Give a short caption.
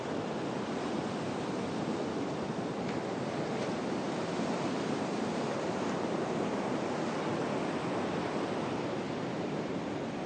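Ocean surf breaking and washing ashore in a steady, even rush.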